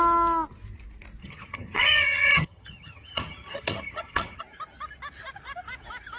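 A cat meowing loudly twice, two short calls about two seconds apart, the second higher and wavering. After them come scattered soft clicks and taps.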